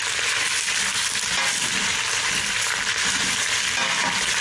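Chopped onions, carrots, celery and garlic sizzling in hot olive oil in a stainless steel stock pot as they are stirred with a wooden spoon. The spoon clacks against the pot a couple of times, loudest about one and a half seconds in and near four seconds in.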